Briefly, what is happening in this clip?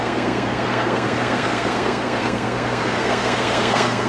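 Steady low hum of a cruise ship's engine under a rushing wash of water and wind as the boat moves through the bay.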